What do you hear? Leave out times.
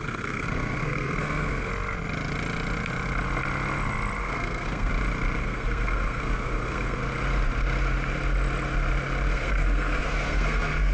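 Single-cylinder quad bike engine pulling away.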